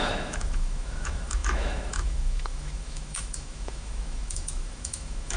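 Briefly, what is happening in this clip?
A few faint, scattered clicks from a computer mouse and its scroll wheel as a web page is scrolled.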